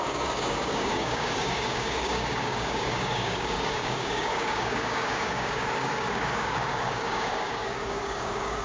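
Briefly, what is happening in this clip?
CrossCountry diesel multiple unit passing through the station at speed without stopping.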